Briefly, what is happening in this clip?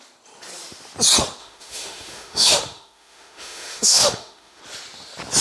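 A karateka's sharp, forceful exhalations, one hissing breath with each strike or block of a kata done at full speed.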